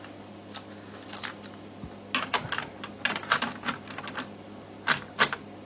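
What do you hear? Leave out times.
A cassette being pushed into the front-loading tape mechanism of a Centrex by Pioneer KH-767 receiver: a few light clicks.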